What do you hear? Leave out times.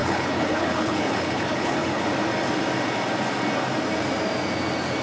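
Kirow railway crane's engine and hydraulics running steadily while the boom slews, with a high whine that slowly rises and falls several times.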